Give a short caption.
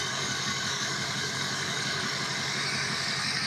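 Ford F-250's 6.0 Powerstroke V8 turbo-diesel idling steadily through a straight-piped exhaust, with a strong hiss over the low engine note.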